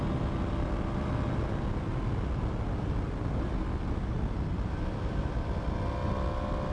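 Yamaha MT-10's 998 cc crossplane inline-four running under way, a steady drone under heavy rushing noise, its pitch climbing slowly in the second half as the bike gathers speed.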